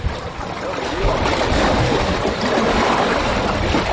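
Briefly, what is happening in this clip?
Steady seaside wash of wind and water, with a low rumble that rises and falls.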